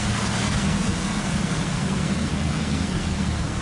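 Land Rover engine running with a steady low hum, over a steady rush and splash of water as the 4x4s wade through the flooded trail.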